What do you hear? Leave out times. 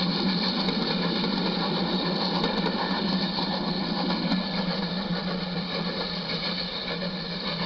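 A model railway train running past close by: the locomotive's small electric motor hums steadily, with its wheels rumbling on the track, and scattered light ticks.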